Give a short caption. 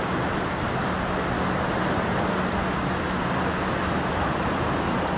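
Steady hiss of wind and breaking surf on an open beach, with a faint low hum underneath.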